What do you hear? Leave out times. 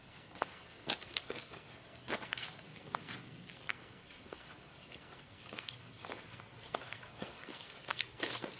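Footsteps walking on a grassy dirt path, with a few sharp cracks among them.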